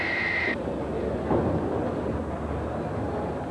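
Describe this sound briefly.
Airport noise: a steady roar with a high jet-engine whine from an airliner at the gate.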